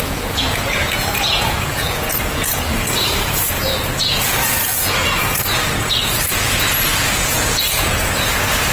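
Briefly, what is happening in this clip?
A cat crunching dry, crunchy snack sticks: a scattered run of small, sharp crackles and clicks as it bites and chews.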